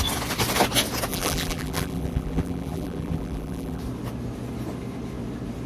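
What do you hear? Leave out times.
Rustling and crinkling of a soft plastic baby-wipes pack as wet wipes are pulled out and used.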